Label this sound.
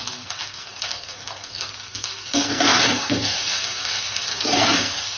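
spatula stirring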